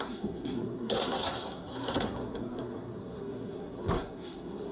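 Metal baking trays clattering and scraping on the oven racks as they are slid into a wall oven, then the oven door shut with a single loud thud about four seconds in, over a steady hum.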